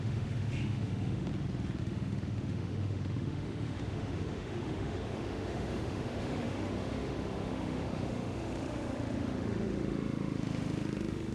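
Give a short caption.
Steady street and traffic noise.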